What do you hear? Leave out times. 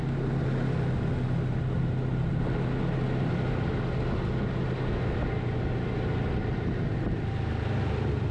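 Snowmobile engine running steadily at cruising speed, heard from on board the moving sled.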